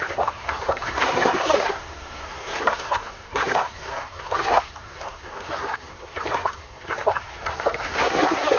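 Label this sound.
water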